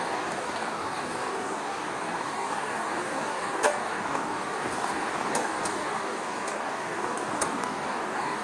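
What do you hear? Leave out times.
Steady rushing background noise with a faint high whine, broken by a few short sharp clicks.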